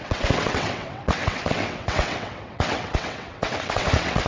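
Firecrackers going off on the ground: a run of sharp bangs in quick, irregular succession, about three or four a second, with hissing and crackling between them.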